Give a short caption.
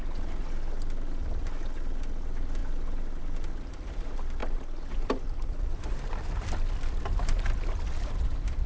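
Small Mercury outboard motor running at trolling speed, pushing an aluminium dinghy along with a steady low rumble.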